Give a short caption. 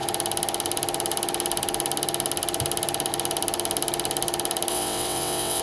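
Standard 8mm film projector running: a faint, steady mechanical whir with several constant whining tones.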